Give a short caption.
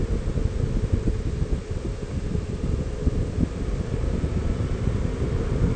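Steady wind buffeting the microphone of a camera mounted on a Honda Gold Wing 1800 touring motorcycle cruising at highway speed, with the bike's engine and tyre noise running underneath.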